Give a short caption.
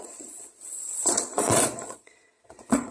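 A cardboard delivery box being set down on a stone-effect kitchen countertop and shifted about by hand: irregular knocks, scrapes and rustles of cardboard.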